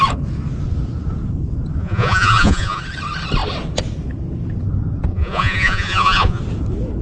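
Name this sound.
fishing reel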